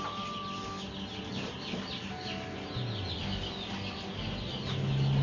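A brooder of baby chicks peeping continuously, many short high peeps overlapping. A low hum comes in about two and a half seconds in and grows louder near the end.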